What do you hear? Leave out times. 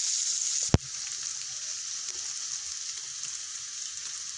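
Sliced bitter melon and beaten egg sizzling in hot oil in a wok as they are stirred.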